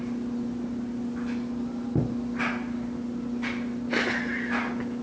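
A person with a mouthful of dry cinnamon breathing out in several short, forced puffs through mouth and nose, holding back a cough, against a steady low hum. A single sharp knock about one and a half seconds in, likely the spoon being set down on the counter.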